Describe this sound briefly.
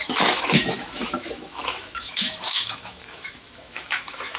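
Pani puri being eaten close to the microphone: crisp hollow puri shells cracked open and crunched, with spiced water dripping and splashing and a steel bowl clinking. Short sharp crackles come in clusters.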